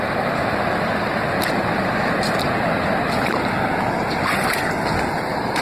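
Steady wash of surf from waves breaking on a reef, with a few short sharp clicks in the second half.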